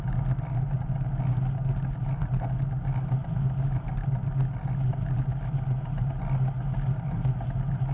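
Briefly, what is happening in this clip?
Steady wind rush and road rumble on an action camera riding on a bicycle rolling along a tarmac road, with a strong, constant low drone.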